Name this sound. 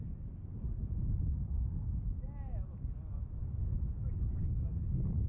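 wind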